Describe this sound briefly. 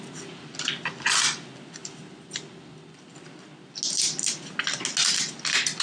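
Sticky tape and paper photographs being handled.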